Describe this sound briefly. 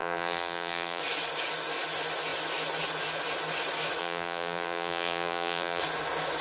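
Small benchtop metal lathe starting up with a rising whine.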